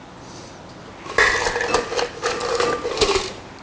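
Stainless cocktail shaker tin being emptied into a glass: a sharp metallic clink about one and a half seconds in, then a couple of seconds of light clinking and rattling as the last of the drink and small ice chips come out.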